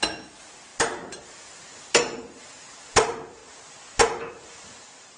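Five heavy blows about a second apart, a long-handled tool striking on the sawmill's log carriage, each hit with a short ringing, over a low steady hiss.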